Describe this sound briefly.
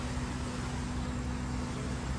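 Water splashing and lapping as a swimmer moves through a pool.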